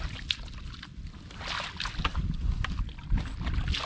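Shallow muddy water splashing and sloshing in irregular bursts as hands dig and grope through the mud, with wind rumbling on the microphone.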